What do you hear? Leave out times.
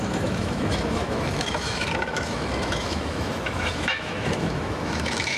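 Outdoor city ambience: a steady low rumble of traffic with an occasional sharp knock.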